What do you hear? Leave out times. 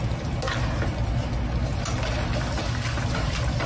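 A spatula stirring ground beef in thick gravy in a pot: wet sloshing and squelching, with a few sharp scrapes of the spatula against the pan. A steady low hum runs underneath.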